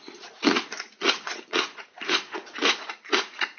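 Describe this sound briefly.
A person chewing food close to the microphone.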